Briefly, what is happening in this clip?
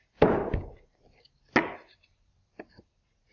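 Wooden door-frame parts being dry-fitted around a raised panel: a short scraping slide as the panel goes into the frame's grooves.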